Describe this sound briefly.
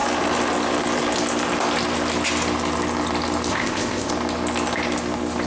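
Water left in a Ford Duratec engine block's coolant passages pouring out into a plastic drain tub as the block is tipped over on its engine stand.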